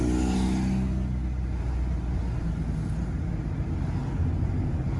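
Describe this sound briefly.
Steady low rumble of engine and tyre noise heard inside a moving car's cabin.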